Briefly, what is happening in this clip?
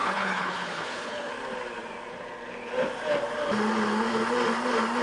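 Blendtec countertop blender running at speed, pureeing avocado with olive oil and salt.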